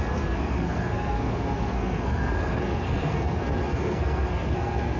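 Passenger train running, heard from inside the carriage: a steady low rumble with a faint thin whine above it.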